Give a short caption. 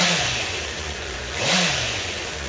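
Honda CBR1000RR Fireblade's inline-four engine idling just after start-up.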